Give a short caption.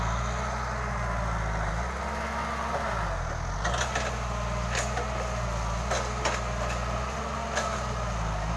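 Hitachi crawler excavator's diesel engine running steadily under working load, its note dipping and recovering as the arm moves.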